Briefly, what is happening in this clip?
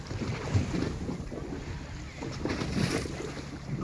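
Wind buffeting the microphone over water washing against a moving boat, with a faint steady low hum underneath.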